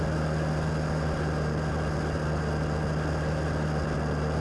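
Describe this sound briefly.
Suzuki DL650 V-Strom motorcycle's V-twin engine running at a steady cruising speed, a constant, unchanging drone.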